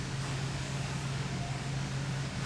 Listening through a high window at the back of the mill. Radio in the background. Walking Holme
Kirklees, UK, 20 April 2011, 11:14